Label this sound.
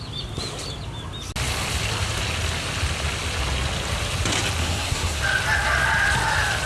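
cooking pot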